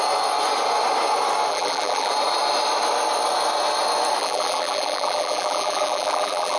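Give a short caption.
Model diesel locomotive pulling flatcars around a layout's track: a steady mechanical whir of motor and wheels on the rails.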